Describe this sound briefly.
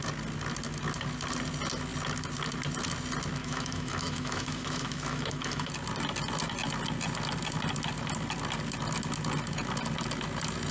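Salvaged unipolar stepper motor running and driving the printer's Z-axis lead screws through a timing belt: a rapid, even mechanical clatter of steps over a low hum.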